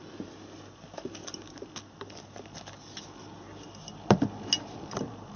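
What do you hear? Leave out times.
Handling noise: a blister-packed hop-up part and a spray paint can being picked up and moved about, giving rustles, clicks and light knocks.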